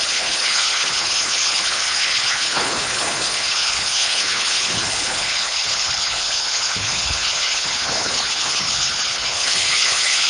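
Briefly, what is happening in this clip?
Steady, even hiss.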